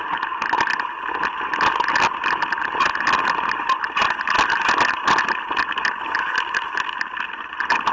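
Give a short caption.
Mountain bike rolling fast down a rough dirt trail: a steady, loud buzz from the bike with constant rattles and knocks as it goes over bumps.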